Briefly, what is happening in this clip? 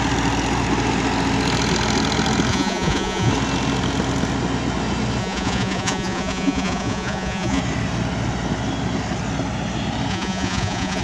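Diesel engine of a Volvo crawler excavator running steadily as the machine tracks across sandy ground.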